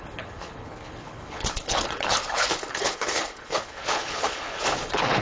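Broom bristles sweeping a hard doorstep in quick, irregular strokes, starting about one and a half seconds in, ending in one louder thump near the end.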